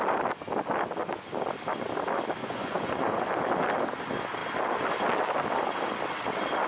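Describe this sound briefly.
Busy city-street traffic noise beside the road.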